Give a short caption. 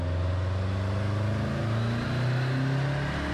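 2013 Subaru STI's turbocharged flat-four with an aftermarket catback exhaust, running steadily at low revs on a chassis dyno.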